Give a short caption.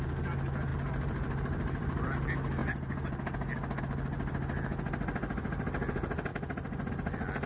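Robinson R44 Raven helicopter in flight, heard from inside the cabin: the steady drone of its six-cylinder Lycoming piston engine and rotors, with a fast, even beat running through it.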